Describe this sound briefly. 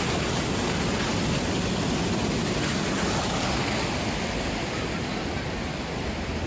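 Mountain waterfall.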